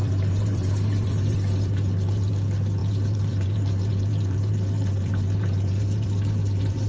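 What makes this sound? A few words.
room hum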